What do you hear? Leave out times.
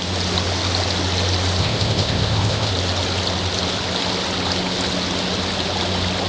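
Shallow, rocky mountain creek running fast over stones.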